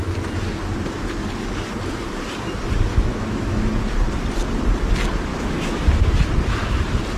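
Wind buffeting the microphone, a low rumble that swells for a moment near the end. Faint rustling of a canvas bee jacket as it is pulled on and its hood and veil are drawn over the head.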